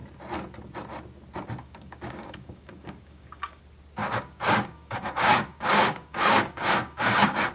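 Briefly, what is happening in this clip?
Cheap mini sewing machine stitching a knit undershirt hem. Its motor and needle run in two steady bursts at one fixed speed, because the foot pedal is only on-off.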